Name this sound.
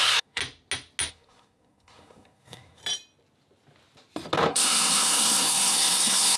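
power sander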